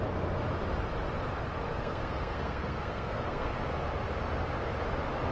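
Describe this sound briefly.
Steady city street background noise: a constant low rumble with a hiss over it and no separate events.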